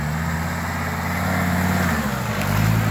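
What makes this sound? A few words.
SUV engine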